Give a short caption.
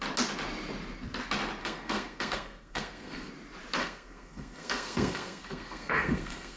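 Irregular wooden knocks and creaks: footsteps and shifting boards on an old wooden staircase littered with debris.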